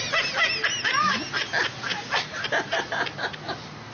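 A young girl laughing and giggling in quick repeated bursts that die away near the end.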